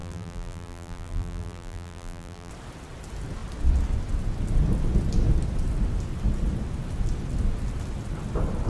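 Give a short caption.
Steady rain with rolling thunder.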